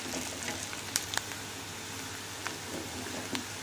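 Chopped onion, green chillies and curry leaves sizzling steadily in hot oil in a non-stick kadhai as they are sautéed, with a few light clicks of the spatula stirring.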